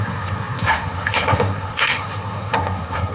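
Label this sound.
table saw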